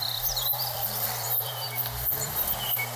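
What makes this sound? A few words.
insects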